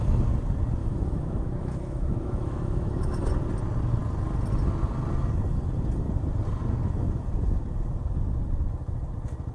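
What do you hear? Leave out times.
Motorcycle running under way over a rough, broken road, with a steady low rumble and a few faint knocks as the bike jolts.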